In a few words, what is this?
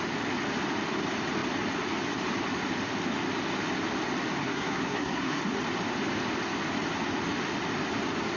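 rushing water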